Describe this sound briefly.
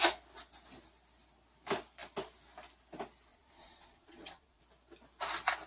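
Stepper motors and parts being handled in a foam-lined cardboard box.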